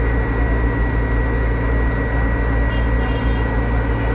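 Engine of a heavy recovery crane running steadily at close range, with a thin steady high tone over it.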